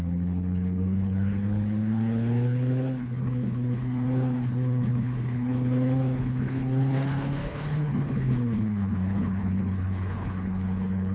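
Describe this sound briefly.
Toyota Celica Mk7's 1.8-litre four-cylinder engine heard from inside the cabin, with its intake butterfly valve removed and a modified exhaust. Its pitch climbs under acceleration and drops at each gear change.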